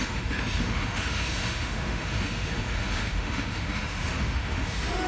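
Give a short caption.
Freight train cars rolling past with a steady rumble and wheel clatter.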